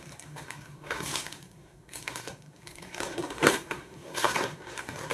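Rustling and a handful of light clicks of small makeup items being handled, as lipsticks are rummaged through to pick a colour.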